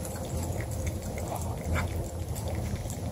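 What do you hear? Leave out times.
Bluetick pocket beagle puppy gnawing on a chew stick: faint, scattered clicks of teeth on the stick over a low steady hum.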